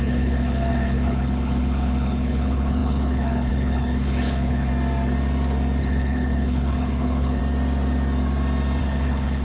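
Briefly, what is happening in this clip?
Kubota BX23S tractor-loader-backhoe's three-cylinder diesel engine running steadily while its backhoe digs out a tree stump.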